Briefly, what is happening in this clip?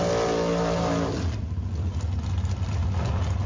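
Car engines running with a steady low rumble.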